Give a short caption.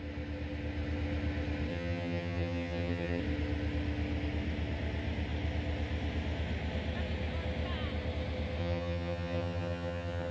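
Heavy diesel truck engine running at a steady idle.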